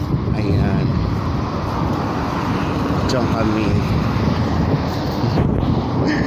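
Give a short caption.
Steady city street traffic noise: a continuous low rumble of passing cars, with snatches of nearby voices.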